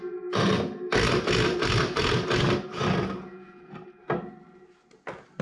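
A handheld power tool run in a quick series of short bursts, undoing the bolts that hold the clutch pressure plate to the flywheel, then a few light metal clicks.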